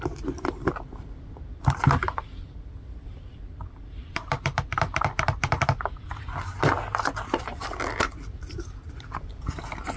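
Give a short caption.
Hands opening a Mini Brands plastic capsule ball: a fingernail picking and tearing at the sealing sticker, the plastic shell clicking, and paper wrapping rustling and crinkling. The sounds come in short scattered bursts.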